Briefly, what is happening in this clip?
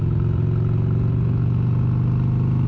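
1996 Harley-Davidson XLH883 Sportster's 883 cc air-cooled V-twin running under way at cruising speed, its note steady, with wind rumble on the microphone.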